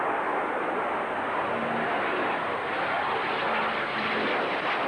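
English Electric Canberra jet bomber taking off and climbing away, its two Rolls-Royce Avon turbojets giving a loud, steady jet roar.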